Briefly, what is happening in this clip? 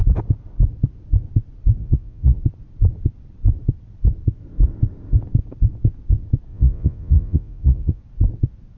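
Human heartbeat heard through a stethoscope: fast, closely spaced thumps at an uneven rhythm. The beat is very irregular, with skipped and extra beats (PVCs) after heavy caffeine and exertion.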